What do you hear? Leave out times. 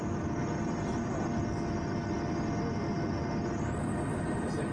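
Steady rushing noise inside the cabin of a parked Boeing 737-800.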